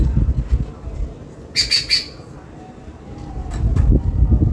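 Small caged bird chirping: a quick run of three high chirps about two seconds in and another just before the end, over low rumbling noise on the microphone.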